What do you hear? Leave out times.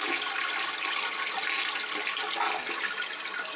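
American Standard toilet being test-flushed with paper in the bowl after being reset on a repaired flange.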